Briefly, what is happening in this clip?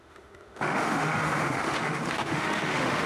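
Skateboard wheels rolling over pavement in several separate runs.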